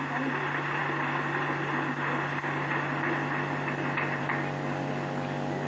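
Steady low electrical mains hum, as from a public-address or recording chain, over an even faint background hiss.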